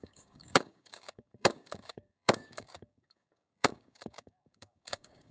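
Remington 870 Tactical 12-gauge pump shotgun fired in quick succession: five sharp shots about a second apart, the last one fainter, with the clack of the pump action being worked between them.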